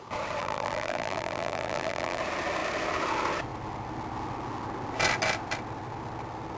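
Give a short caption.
Forklift running.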